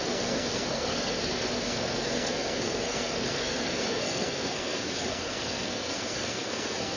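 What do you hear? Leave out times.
CNC vertical turning lathe cutting a large forged steel ring, the carbide insert turning the bore as the table spins.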